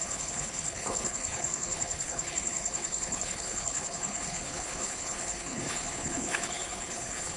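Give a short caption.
A cricket trilling steadily in a fast, even high-pitched pulse, over a faint steady hum and a few light clicks.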